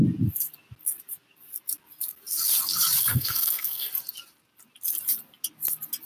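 A camera being handled and set in place: a couple of dull bumps at the start, then scattered sharp clicks and taps with a longer rustle of rubbing on the microphone about two and a half seconds in.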